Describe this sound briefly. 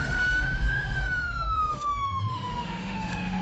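Police car siren heard from inside the cruiser, over engine and road noise.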